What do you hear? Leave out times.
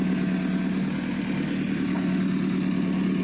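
Diesel engine of a JCB 3CX backhoe loader running steadily while the backhoe digs soil.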